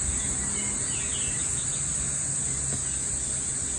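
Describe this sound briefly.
A steady, high-pitched insect chorus drones throughout, with a few short bird chirps now and then and a low hum underneath.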